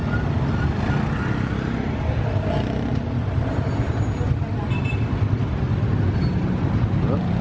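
Street traffic of motorcycles and motorcycle-sidecar tricycles running and passing close by, a steady low engine hum with road noise.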